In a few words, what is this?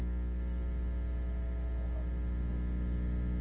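mains hum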